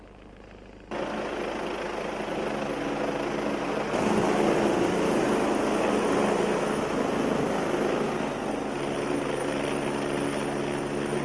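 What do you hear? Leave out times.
Helicopter rotor and turbine engine noise from a video's soundtrack played over a hall's loudspeakers.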